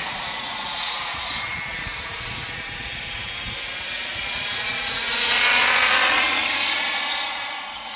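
Bergen Intrepid turbine RC helicopter flying overhead: a high turbine whine with rotor noise, its pitch falling at first, then swelling louder and sliding again about five to six seconds in as it makes another pass.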